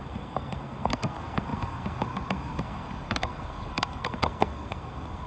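Scattered light clicks and taps over a faint steady background hum, typical of a phone being handled while filming.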